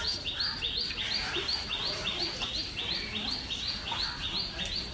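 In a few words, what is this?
chirping animal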